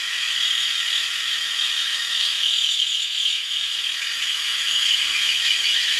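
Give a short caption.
Handheld air saw cutting through the steel exhaust pipe under a Dodge Charger, running steadily with a high hissing whine, to remove the muffler section.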